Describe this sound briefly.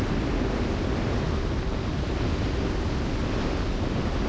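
Steady wind buffeting the microphone over the rushing wash of open-sea waves, with a faint steady hum underneath.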